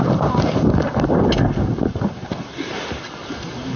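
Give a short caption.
Close handling noise from a camera being moved about in a car: irregular clicks, knocks and rustling, with short bits of low talk.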